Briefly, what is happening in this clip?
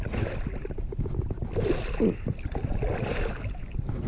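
Rumbling handling and rustling on a body-worn camera's microphone as the wearer crouches over a flathead catfish being landed.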